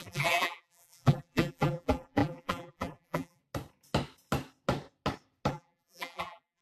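Knife chopping on a board while lobster is prepared: a steady run of hard knocks, about three a second, stopping shortly before the end.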